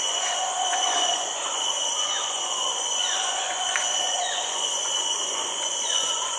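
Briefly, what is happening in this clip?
A steady insect chorus holding several high, even tones, with scattered brief falling chirps throughout.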